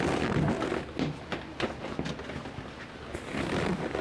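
Anti-cat seat cover being stretched and smoothed over a scooter seat by hand: fabric rustling and handling noise with a few sharp clicks and taps, the sharpest about a second in.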